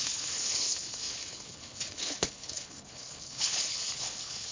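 Blue marlin steaks laid into a very hot pan, sizzling sharply as they hit the metal. The sizzle is loudest at the start and eases off over about a second, with a few light knocks about two seconds in. A fresh burst of sizzle comes as another piece goes in near the end.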